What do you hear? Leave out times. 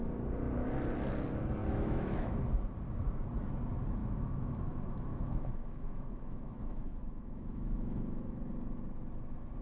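2018 Mustang GT's V8 heard from inside the cabin, cruising steadily.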